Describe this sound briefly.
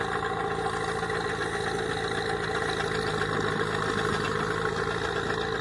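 Diesel engine of a tracked Massey Ferguson tractor running steadily while it works a rotavator, growing gradually louder as it comes closer.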